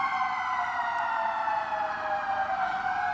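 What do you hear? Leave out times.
Several emergency-vehicle sirens wailing at once, their pitches rising and falling slowly and overlapping.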